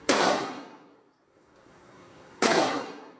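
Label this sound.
gunshot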